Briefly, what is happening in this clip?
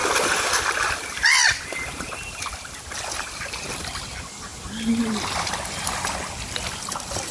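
Mallard ducks splashing and quacking as they scramble for food in the water.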